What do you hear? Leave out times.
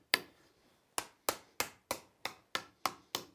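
Hand hammer striking a hot steel strap on an anvil to roll up a hinge eye and size it around a pin.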